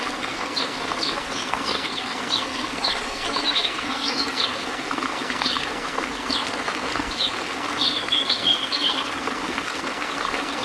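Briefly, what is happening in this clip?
A thin stream of water trickling and pouring from a miniature pump's outlet pipe into a tin tub. Short bird chirps come and go over it.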